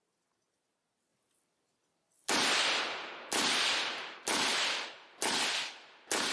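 Five suppressed rifle shots fired about a second apart through a muzzle suppressor. They start about two seconds in, and each one fades out over most of a second.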